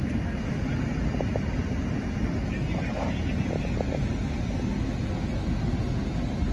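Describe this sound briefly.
Steady low outdoor background rumble.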